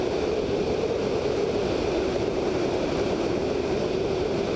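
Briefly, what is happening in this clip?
VL Viima II biplane's Siemens-Halske Sh 14A seven-cylinder radial engine running steadily in cruise flight. It is heard from the wingtip under heavy wind rush on the microphone.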